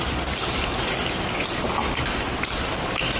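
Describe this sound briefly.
A person chewing food, with soft mouth clicks at irregular moments and a few slightly louder ones.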